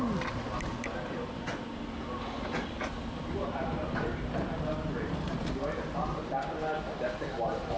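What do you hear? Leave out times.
Alpine coaster sled running along its rail track, a steady rolling hum with frequent clicks and rattles from the wheels and sled.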